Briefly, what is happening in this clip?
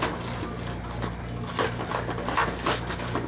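Scattered light clicks and rustles of plastic toys and packaging being handled and pushed into plastic Easter-basket buckets.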